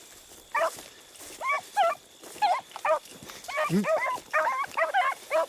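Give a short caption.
A pack of beagles baying as they run a rabbit's track.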